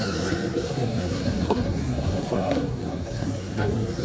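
Several electric RC touring cars running on a track: high-pitched motor and gear whines that rise and fall in pitch as the cars accelerate and brake, over a steady background noise.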